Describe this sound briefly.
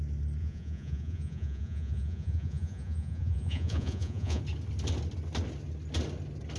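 A vehicle engine idling with a steady low hum.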